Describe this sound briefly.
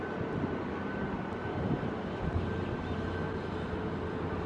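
Steady city background noise, a distant traffic hum, heard from high up among apartment blocks, with a thin steady high whine running through it.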